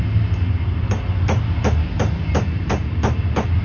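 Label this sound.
metal knocking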